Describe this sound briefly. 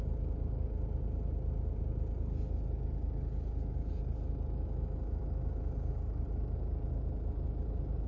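Steady low rumble of a car engine idling, heard from inside the cabin.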